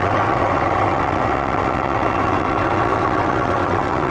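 1995 Subaru Impreza's flat-four boxer engine idling steadily, heard from over the open engine bay; nice and quiet, the even idle of an engine that runs good.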